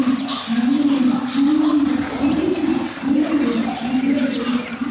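A pigeon cooing: a steady run of low, rounded coos, about two a second, with a couple of faint, brief high-pitched bird chirps.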